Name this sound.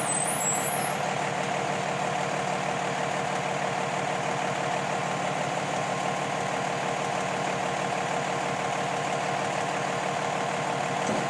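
fire engine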